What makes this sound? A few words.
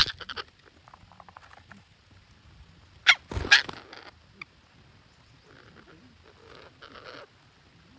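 parakeet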